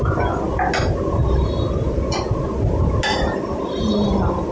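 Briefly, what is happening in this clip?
Kitchen utensils, a steel ladle and a wooden spatula, clinking against a ceramic bowl and steel pan while rice is mixed with tamarind paste.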